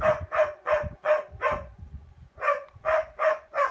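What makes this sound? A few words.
dog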